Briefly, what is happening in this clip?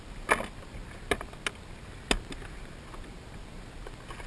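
Sea water lapping against a plastic sit-on-top kayak hull.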